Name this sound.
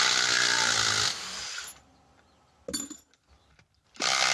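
impact driver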